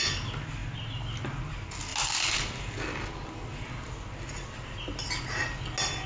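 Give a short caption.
Metal spoon and fork clinking and scraping against a ceramic soup bowl while eating, a series of separate short clinks.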